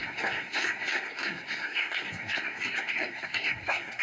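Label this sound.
applause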